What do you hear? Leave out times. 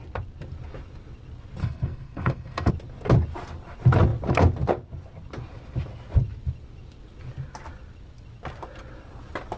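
Irregular clicks and knocks of hands handling wires and the wooden switch-panel board during electrical wiring.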